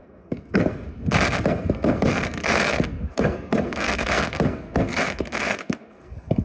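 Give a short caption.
Consumer fireworks cake (Fregatten Tordenskjold, a 64-shot battery) firing.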